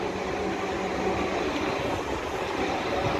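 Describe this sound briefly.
South Western Railway electric multiple unit pulling into the platform: motor hum and wheel-on-rail noise grow steadily louder as it approaches, with a steady low electric tone.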